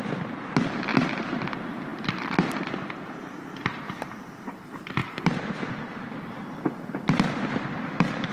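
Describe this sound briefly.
Aerial fireworks shells bursting: an irregular string of dozens of sharp bangs, some close together, over a steady background noise.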